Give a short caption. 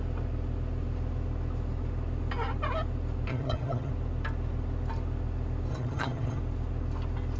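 An engine idling steadily, with scattered light metallic clicks and clinks from hand tools working on the dozer's steel track-tensioner parts.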